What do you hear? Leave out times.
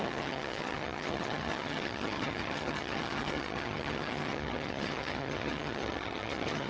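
Electric multiple unit running along the platform.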